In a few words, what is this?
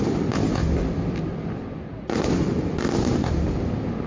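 fireworks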